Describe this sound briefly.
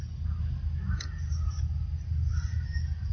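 Forest insects chirring in a steady high drone, over a constant low rumble.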